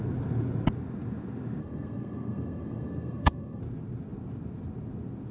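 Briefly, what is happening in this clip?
Car rolling along a road, heard from inside the cabin: a steady low rumble of tyres and engine.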